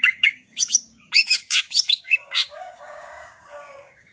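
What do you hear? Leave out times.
Long-tailed shrike singing: fast runs of sharp, high chattering notes in several bursts with short pauses between them, mixed here and there with lower, harsher notes.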